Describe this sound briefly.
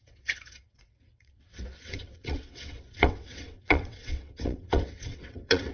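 Shredded cabbage batter being stirred in a wooden bowl: a long run of quick clicks and scrapes of the utensil against the bowl, with short pauses.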